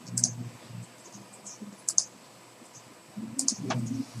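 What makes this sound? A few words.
computer mouse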